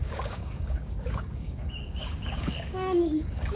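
Wind rumbling steadily on the microphone by open water, with a short call falling in pitch about two and a half seconds in.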